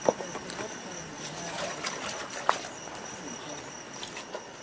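Crickets trilling in one steady high tone, with two light knocks, one just after the start and one a little past halfway.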